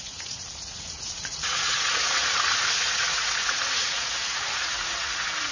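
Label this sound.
frying fish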